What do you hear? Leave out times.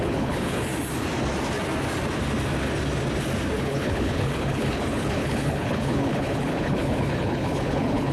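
A Union Pacific freight train's covered hoppers and tank cars rolling past at close range, a loud, steady wheel-and-rail noise.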